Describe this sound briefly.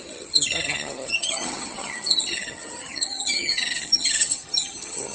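Small birds chirping: a dozen or so short, high calls, each sliding downward in pitch, coming singly or in quick pairs throughout.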